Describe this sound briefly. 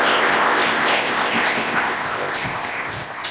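Audience applauding.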